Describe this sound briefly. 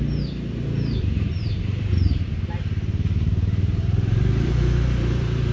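An engine runs off-screen with a low, steady drone.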